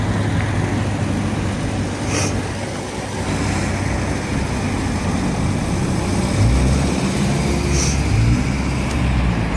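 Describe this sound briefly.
Nissan GT-R (R35) twin-turbo V6 running with a steady low drone.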